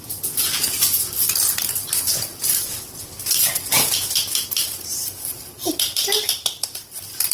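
Pomsky puppies scampering and playing on a hard laminate floor: many quick claw clicks and scrabbles, with a couple of brief yips about three and a half and five and a half seconds in.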